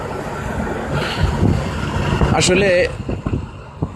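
Steady road and engine noise heard inside a moving car's cabin, with a brief voice about two and a half seconds in.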